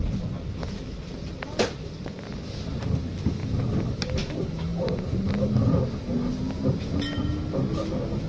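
Tram running, heard from inside the car: a low rumble of wheels on rails with a few sharp clicks, and an electric motor whine rising steadily in pitch over the second half as the tram gathers speed.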